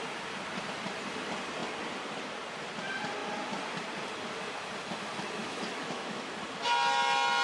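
Railway coaches and vans rolling steadily past with a faint distant horn note about two and a half seconds in. About six and a half seconds in, a loud, multi-tone diesel locomotive horn starts suddenly and keeps sounding.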